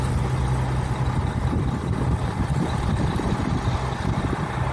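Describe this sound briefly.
Septic pump truck running steadily with a low, even drone.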